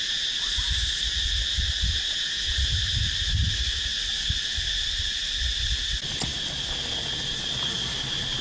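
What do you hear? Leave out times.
Cicadas calling in a steady, continuous high chorus.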